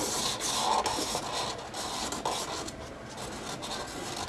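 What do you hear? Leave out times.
Charcoal stick scratching and rubbing across a stretched canvas textured with modeling paste, in a run of rasping strokes with short breaks between them.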